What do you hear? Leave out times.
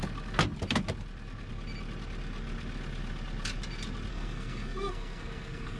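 Boat motor running steadily at trolling speed.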